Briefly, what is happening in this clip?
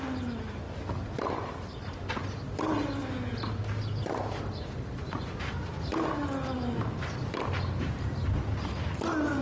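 Tennis rally on a clay court: the ball is struck back and forth by rackets.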